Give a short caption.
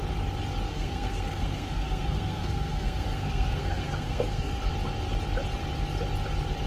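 Aquarium water pump running steadily: a constant low hum with a steady tone and a faint sound of moving water.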